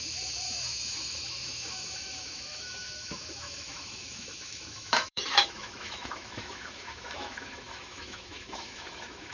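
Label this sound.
dishes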